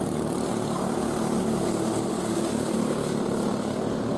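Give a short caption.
Several racing go-karts' 5 hp Briggs & Stratton Raptor flathead single-cylinder engines running flat out together in a steady, overlapping buzzing drone.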